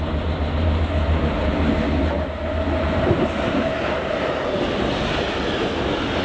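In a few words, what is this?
freight train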